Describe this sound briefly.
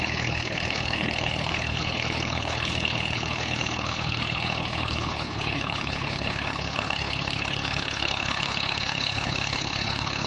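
Massey Ferguson 240 tractor's three-cylinder diesel engine running steadily under load as it pulls a levelling plank through a flooded rice paddy.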